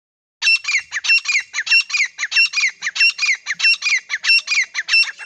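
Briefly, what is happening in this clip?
Grey francolin calling.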